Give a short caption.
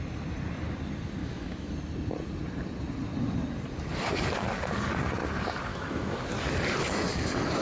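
Wind buffeting the microphone over a snowboard sliding and scraping on packed snow during a downhill run.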